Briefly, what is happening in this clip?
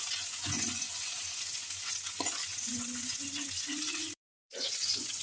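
Bone-in chops frying in a pan: a steady sizzling hiss with many small crackles and pops of fat.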